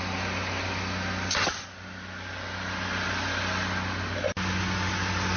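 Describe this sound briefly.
Pneumatic nail gun firing into hardwood moulding.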